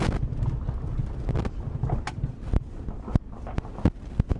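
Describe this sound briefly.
Car engine and road noise, a steady low rumble, as the car reverses, with a series of sharp knocks and thumps through it.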